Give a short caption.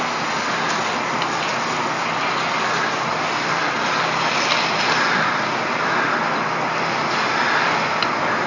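Steady rushing noise like wind on the microphone, with faint soft thuds at fairly even spacing from a horse's hooves tölting on soft arena footing.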